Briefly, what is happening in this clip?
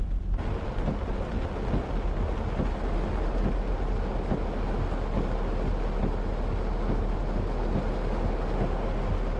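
Heavy downpour pounding on the roof and windshield of a moving car, heard from inside the cabin as a loud, steady roar.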